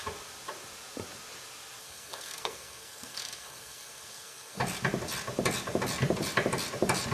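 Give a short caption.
Hand ratchet clicking as the upper mounting nuts of a new front shock absorber are tightened.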